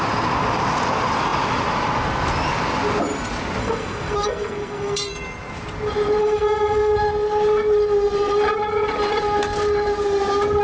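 A-15 class PCC streetcar running through a curve, with an even rolling noise for the first few seconds and a few sharp clicks. From about four seconds in, a long steady tone holds for most of the rest.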